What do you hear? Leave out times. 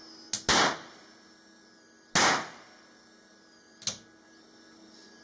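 Simulated cannon fire from a model ship's gun turret.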